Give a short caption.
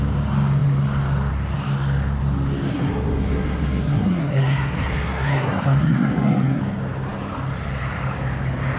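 Boeing B-17 Flying Fortress's four Wright Cyclone radial engines running at takeoff power as the bomber rolls down the runway.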